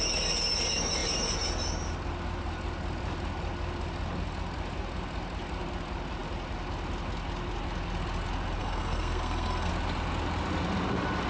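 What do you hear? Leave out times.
Heritage diesel locomotive running with its train, a steady low engine throb underneath.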